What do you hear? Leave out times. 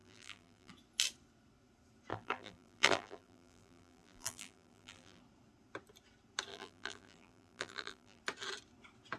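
Small metal lock parts (pins, drivers, springs and sliders of an M&C Matrix lock) clicking and clinking as the lock is taken apart, in scattered sharp taps.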